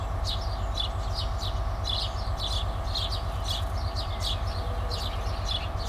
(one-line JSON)
{"title": "Fruitlands, Malvern, UK - Birds, Bees, 2 Trains and a Car", "date": "2017-07-16", "description": "Recorded outside the front window with Sound Devices 744 and a pair of DPA 4060 Omni Mics. Loads of Bee's buzzing in the bush and some birds. A train pulls up to wait by the tunnel through the Malvern Hills, a car drives past then another train.", "latitude": "52.09", "longitude": "-2.33", "altitude": "109", "timezone": "Europe/London"}